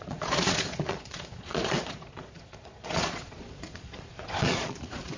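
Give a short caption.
Cardboard shipping box and its packing being handled and opened: irregular bursts of rustling and crinkling, with a couple of sharp knocks.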